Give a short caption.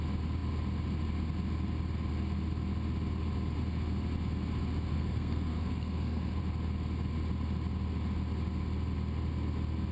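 Cessna 172's piston engine and propeller droning steadily in flight, heard from inside the cabin.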